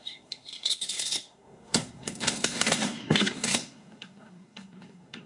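Metallic clicking and clatter of a 1937 Pace Kitty mechanical slot machine's handle and reel mechanism as it is played, with the governor fan blocked by a rag so the reels spin on without braking. A short burst comes about half a second in and a longer rattling run from about one and a half to three and a half seconds in, with lighter clicks after.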